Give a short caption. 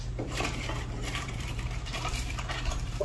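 A few faint taps and clicks from hands handling parts in a pickup's engine bay, over a steady low hum.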